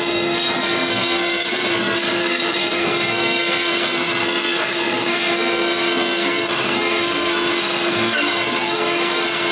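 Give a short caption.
A hand rubbing back and forth along the edge of a hardwood frame, a steady scratchy wood-rubbing sound over a constant hum.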